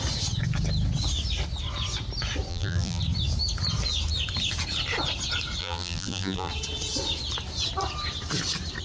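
Chickens clucking, with a rapid run of short, high, falling chirps, and a single sharp knock near the end.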